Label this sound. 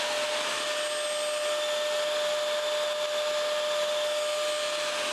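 vacuum cleaner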